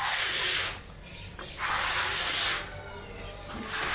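Three swishing strokes of a long-handled floor cleaner across a concrete floor, one about every two seconds.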